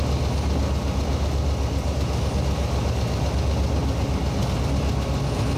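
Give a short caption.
Taiwan Railway R123 diesel-electric locomotive's engine running with a steady, loud low hum and no letup.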